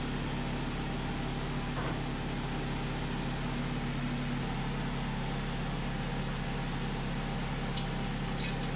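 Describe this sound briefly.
Steady mechanical drone of a kitchen fan.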